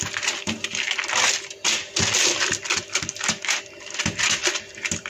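A palm pressing and smoothing msemen dough flat on a sheet of kitchen paper. The paper rustles and crinkles under the hand in quick, irregular strokes, with one sharper scrape about halfway through.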